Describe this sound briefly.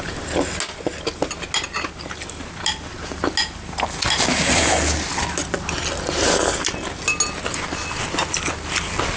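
Close-miked eating: chewing and biting into large beef meatballs (bakso), with scattered clinks of metal spoons against ceramic bowls and sips of broth from a spoon.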